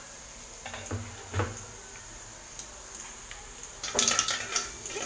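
A few light knocks and clicks in an aluminium kadai where mustard seeds, urad dal, cumin and fenugreek are frying in a little hot oil, with a short rattling stretch about four seconds in.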